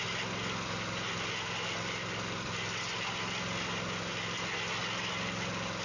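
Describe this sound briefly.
Small five-to-six-horsepower single-cylinder gasoline engine, fitted in place of the electric motor on a Harbor Freight cement mixer, running steadily at constant speed to turn the drum.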